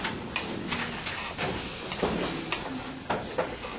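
Irregular small knocks and clicks, about a dozen, over faint room noise.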